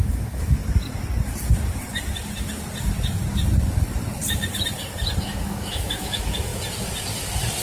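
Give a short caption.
Wind rumbling on the microphone in gusts.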